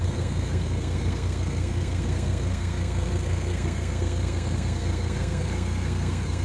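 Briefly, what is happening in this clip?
Audi R8's 5.2-litre V10 idling steadily, heard close up over the open engine bay.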